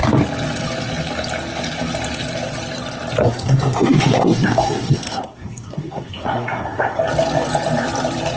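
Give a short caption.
Water running and splashing in a kitchen sink, with scattered knocks and clunks.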